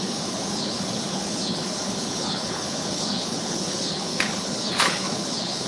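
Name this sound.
Nerf blaster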